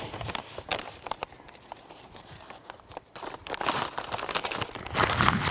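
Brown kraft paper sleeve crinkling and rustling as it is pulled off a potted plant, in short scrunches that come thicker and louder over the last three seconds.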